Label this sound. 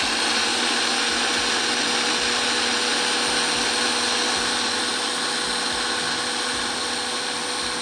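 blender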